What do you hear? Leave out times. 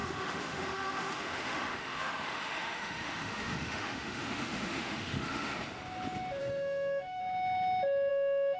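A passenger train running past on the next track, its wheels clattering over the rails.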